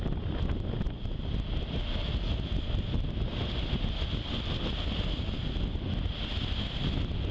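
Double-stack intermodal freight cars rolling past: steel wheels on rail make a steady low rumble, with a high whine that swells and fades every couple of seconds. Wind buffets the microphone.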